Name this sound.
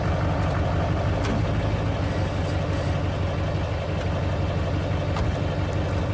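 truck engine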